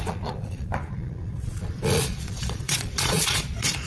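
A deck of tarot cards being shuffled by hand: soft rustles and quick flicks of card stock, with a cluster of card snaps about three seconds in.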